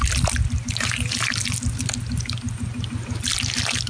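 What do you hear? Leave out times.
Wet mud being dug and squelched through by hand, with water trickling and dripping.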